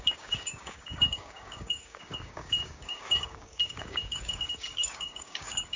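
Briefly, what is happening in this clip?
A dog's metal collar tags jingling in quick, irregular little pings as it trots, with the dog panting and footsteps brushing through trail grass.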